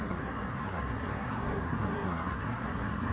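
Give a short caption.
A car driving, with a steady hum of engine and tyres on the road.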